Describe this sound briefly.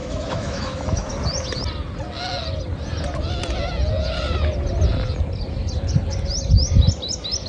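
Many birds chirping and calling, with a quick run of short rising chirps in the later part, over a low rumble.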